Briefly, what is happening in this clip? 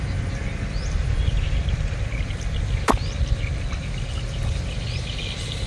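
Outdoor ambience: a steady low rumble with scattered faint bird chirps.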